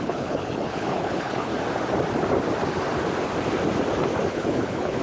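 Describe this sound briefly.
Steady rush of ocean surf, with wind buffeting the microphone.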